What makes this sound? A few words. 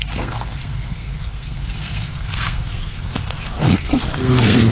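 water splash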